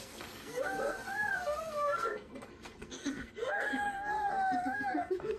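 A child's high-pitched voice making long, wavering wordless squeals in several stretches with short breaks, loud and playful rather than words.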